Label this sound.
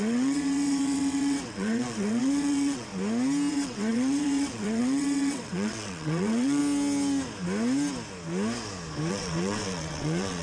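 snowmobile engine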